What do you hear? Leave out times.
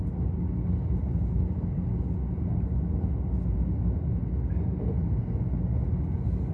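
Steady low rumble of an electric commuter train running at speed, wheels rolling on the rails, heard from inside the upper deck of a bilevel Green car.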